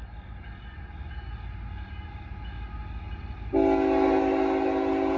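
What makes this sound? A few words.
train horn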